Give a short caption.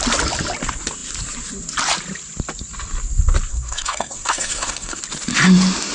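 Shallow water splashing and sloshing at a rocky bank as a trout is landed in a landing net, in irregular splashes and knocks, over a steady high-pitched whine.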